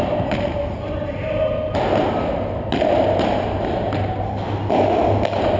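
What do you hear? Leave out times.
Padel rally.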